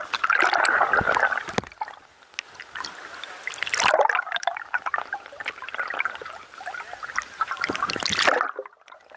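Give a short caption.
Water gurgling and sloshing around a submerged action camera, with many sharp clicks and knocks in it, in several stretches broken by short silences.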